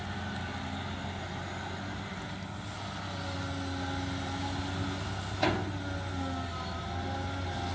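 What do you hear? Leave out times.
Cat hydraulic excavator's diesel engine running steadily under working load, with a higher whine that wavers as the boom and bucket move.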